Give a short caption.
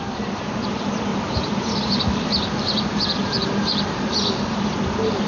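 Town ambience fading in: a steady low hum with small birds chirping again and again over it.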